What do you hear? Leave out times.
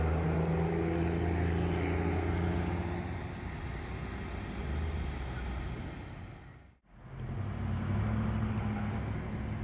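Many small portable generators running together at once: a loud, steady, high-pitched drone.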